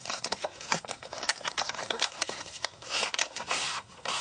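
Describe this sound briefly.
Cardboard box and clear plastic blister tray being opened and handled: a run of sharp clicks and crackles.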